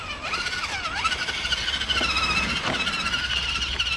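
Electric motor of an RC monster truck running with a high, slightly wavering whine that dips in pitch and recovers during the first second, then holds steady. A couple of light knocks come through a little after the midpoint.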